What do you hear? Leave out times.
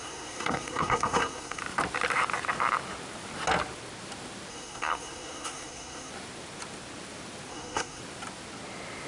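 Hands fitting a ribbon cable and plastic plugs to a projector's circuit board: scattered sharp clicks and short rustles over a steady hiss.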